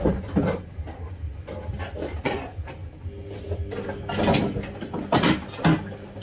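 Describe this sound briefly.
Kitchen clatter.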